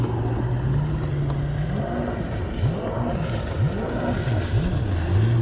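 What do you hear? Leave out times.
A boat engine droning steadily at a low pitch.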